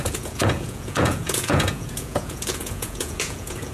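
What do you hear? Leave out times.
A large kitchen knife chopping soft cooked greens on a round wooden chopping board, in irregular runs of knocks.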